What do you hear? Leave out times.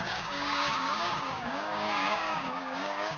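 Drift car at high revs, the engine note wavering up and down while the tyres squeal and skid.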